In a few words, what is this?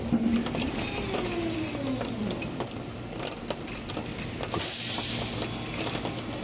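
injection moulding machine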